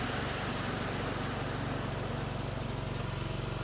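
Ariens zero-turn riding mower's gasoline engine running steadily at an even speed, seconds after catching on its first start after being rebuilt from scrap parts.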